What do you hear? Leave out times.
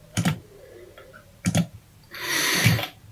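Computer mouse clicks, a few single sharp clicks spread through.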